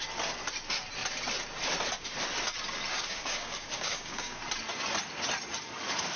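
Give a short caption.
Freight wagons of a narrow-gauge railway rolling past at track level: a steady, noisy rumble with many rapid, irregular clicks.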